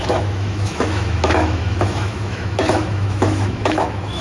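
Spatula scraping and knocking against a nonstick pan while stirring makhana coated in sticky jaggery syrup and sesame seeds, in irregular strokes, over a steady low hum.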